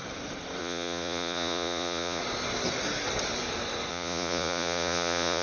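Triumph Tiger 800 XCx's three-cylinder engine accelerating hard, its note rising and then rising again about four seconds in, under a steady rush of wind and tyre noise on gravel.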